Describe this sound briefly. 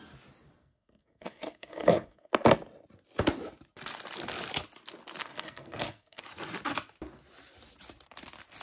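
Toy packaging being torn open and crinkled. A few soft rustles come first.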